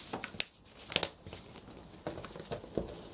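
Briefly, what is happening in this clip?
A sheet of A4 paper being folded and creased by hand.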